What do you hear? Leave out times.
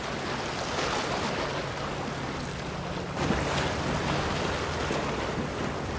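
A large motor yacht's engines giving a steady low hum under rushing water from its bow wave and the sea, with wind buffeting the microphone.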